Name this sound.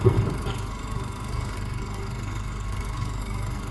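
drone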